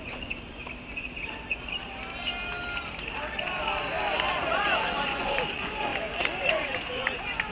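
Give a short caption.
Open-air tennis court sound from a doubles match: distant voices of players and onlookers calling out, with faint clicks of ball strikes.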